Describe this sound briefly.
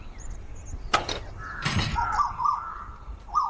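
Geese honking repeatedly.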